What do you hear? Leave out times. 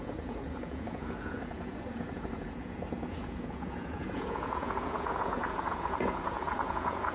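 Water boiling hard under a plate of fish in a steaming pan.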